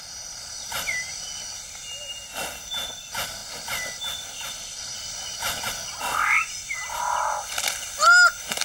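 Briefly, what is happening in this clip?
Rainforest birds of paradise.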